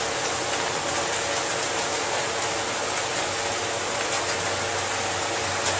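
Steady background hiss, with a couple of faint light ticks.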